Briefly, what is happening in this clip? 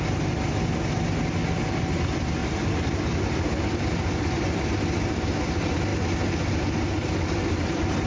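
Heavy diesel truck or machinery engine running steadily.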